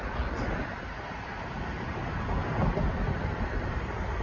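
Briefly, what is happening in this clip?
Road and wind noise of a car driving, heard from inside.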